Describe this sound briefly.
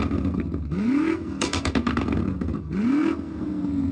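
BMW M5 Competition (F90) 4.4-litre twin-turbo V8 through a custom sport exhaust, free-revved while standing still in repeated quick blips. Each blip rises sharply and falls away, with pops and crackles as the revs drop.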